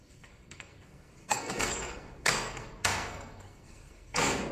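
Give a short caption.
Forearms and hands striking the arms and trunk of a wooden dummy (mook yan jong) while running through the dummy form: a string of sharp wooden knocks, some single and some in quick clusters of two or three, each ringing briefly.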